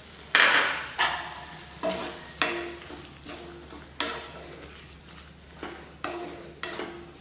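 Wooden spatula stirring green chillies and yogurt in a kadhai: repeated scraping strokes against the pan, about one and a half a second, some with a short ring. Under them is a low sizzle of frying.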